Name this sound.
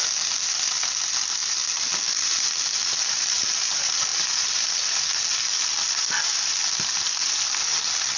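frying food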